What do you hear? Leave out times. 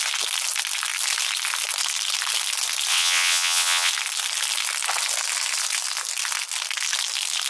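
Continuous crackling, crinkling noise made of many small clicks, with no low sound beneath it.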